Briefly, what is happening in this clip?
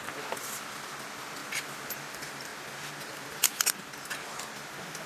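Cooked blue swimmer crab shell cracking as it is broken apart by hand.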